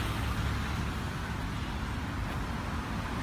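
Steady road traffic noise from a busy city street: a continuous low rumble with a hiss from passing cars and motor scooters.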